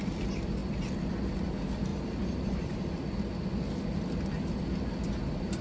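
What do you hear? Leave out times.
Cabin noise of an airliner rolling along the ground after landing: a steady low rumble of engines and wheels, with a couple of faint clicks.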